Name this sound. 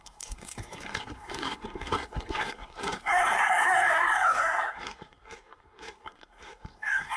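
rooster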